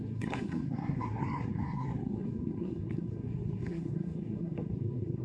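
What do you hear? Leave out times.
A small boat motor running steadily.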